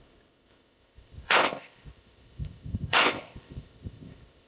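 FN P90 (5.7x28mm) firing two single shots about a second and a half apart, each a sharp crack with a short ringing tail, with a brief sharp click at the very end. The single shots come from a trigger pulled only partway on the P90's two-stage trigger, which gives semi-auto until squeezed further into full auto.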